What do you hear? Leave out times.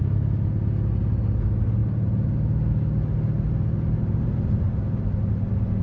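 350 Chevy V8 of a 1954 Chevrolet 3100 pickup running at a steady cruise, heard from inside the cab: a steady low engine drone with road noise.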